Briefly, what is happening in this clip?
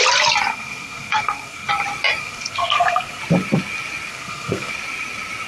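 Water poured from a glass into an empty cooking pot, in two pours.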